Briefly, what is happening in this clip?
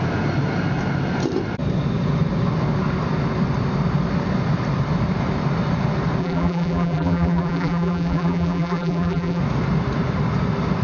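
Cabin noise inside an E4 series Max double-decker Shinkansen as it runs.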